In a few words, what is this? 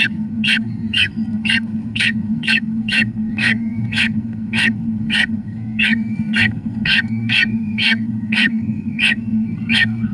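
falcon chick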